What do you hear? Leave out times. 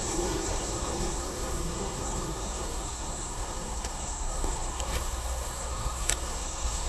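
Steady high-pitched buzzing of insects, with a low rumble underneath and a few faint clicks.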